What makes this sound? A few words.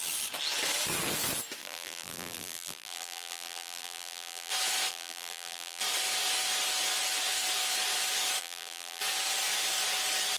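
angle grinder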